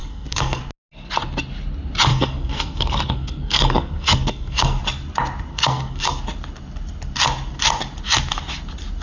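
Chef's knife slicing chili peppers into rings on a wooden cutting board: a steady run of sharp taps of the blade on the wood, about three a second, with a short break just over half a second in.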